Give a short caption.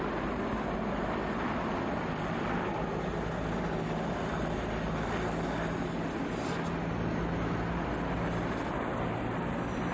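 Mil Mi-24 attack helicopter flying overhead.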